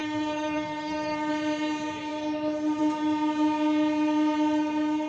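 Locomotive air horn sounding one long, steady note that cuts off near the end: the departure signal as the train pulls out of the station.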